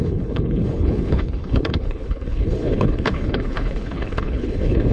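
Helicopter running close by, a heavy steady rumble with wind buffeting the microphone. A few sharp clicks come through near the middle.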